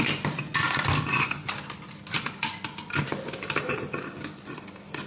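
Clicks and light taps of metal tweezers and small plastic parts being handled as the battery is pried out of a headset's earcup, with one sharper click about half a second in.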